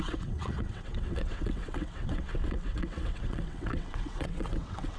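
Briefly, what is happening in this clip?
Handling noise from a moving camera: irregular knocks, clicks and rustling over a heavy low rumble of wind buffeting the microphone.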